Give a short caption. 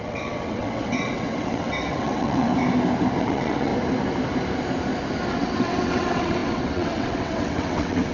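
Train running on the rails.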